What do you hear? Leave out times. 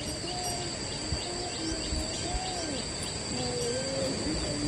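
Countryside ambience: a steady, high-pitched insect drone with many quick bird chirps, and short, lower gliding animal calls over a low rumble.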